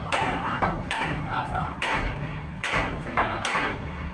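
A hammer striking the steel of a tower crane's mast frame in a steady series, roughly one blow a second, each blow ringing briefly.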